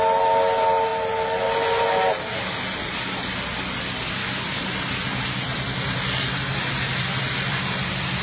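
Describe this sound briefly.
Steam locomotives running side by side.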